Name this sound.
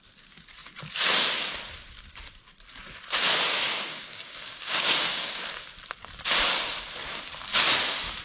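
crunching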